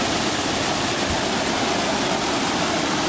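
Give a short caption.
D&S i5000 touch-free car wash's high-pressure water jets spraying, a steady loud hiss.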